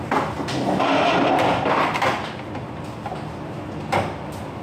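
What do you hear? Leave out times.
Kitchen cupboards and their contents being handled.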